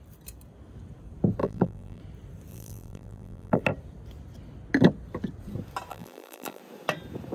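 Clinks and knocks of a glass teapot and small clay bowls handled on a wooden table while loose black tea is tipped into the pot, several sharp knocks a second or so apart.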